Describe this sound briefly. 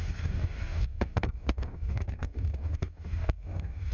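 Canoe running big whitewater waves: a loud, heavy rumble of rushing water and wind buffeting the microphone, broken by frequent sharp splashes and slaps against the hull.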